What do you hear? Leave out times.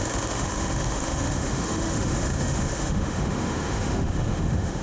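A go-kart's small four-stroke engine running under load as the kart drives along, its sound swelling and easing slightly. The engine is bogging, which the driver suspects comes from the clutch not releasing.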